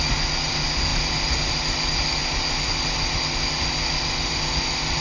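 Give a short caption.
A 1992 Ski Nautique's inboard engine running steadily under way.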